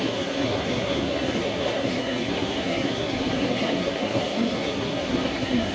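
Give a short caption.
Small metal lathe switched on and running steadily, its motor and gear train whirring, while a twist drill in the tailstock chuck is fed into the spinning workpiece.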